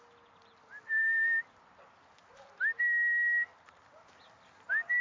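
Three loud whistles to a dog, each a quick upward slide into a held high note about half a second long, spaced about two seconds apart.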